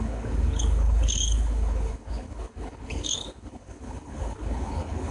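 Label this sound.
cockatiel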